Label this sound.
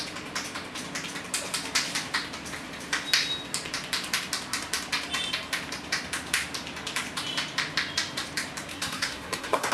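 head massage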